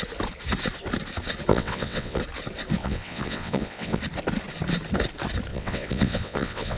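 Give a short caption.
Running footsteps of trail runners on a dirt and rock path: a quick, uneven patter of footfalls, the nearest from the runner carrying the camera.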